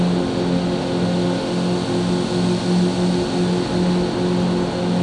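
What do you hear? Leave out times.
Yamaha outboard motor running steadily with the boat on the plane, a constant engine drone over the rush of wake water and wind.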